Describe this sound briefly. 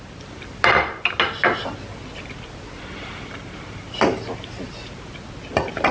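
Ceramic plate, metal fork and spoon and a small glass bowl knocking and clinking on a marble tabletop as the dishes are gathered and stacked. There are several separate sharp clinks.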